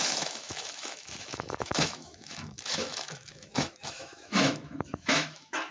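Clear plastic packaging crinkling as a folded bedsheet is slid out of it, then the sheet and its wrapper rustling as it is unfolded and smoothed, with several short sharp rustles.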